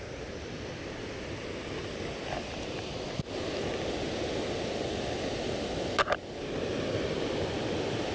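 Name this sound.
waterfall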